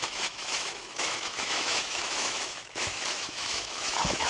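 Crinkling and rustling of packaging as an item is unwrapped by hand, coming in short irregular spells.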